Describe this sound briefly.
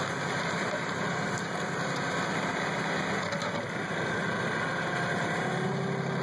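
Kubota B1700 compact tractor's three-cylinder diesel engine running steadily while plowing snow, with a few sharp knocks and scraping sounds from the front blade working over the snowy dirt road.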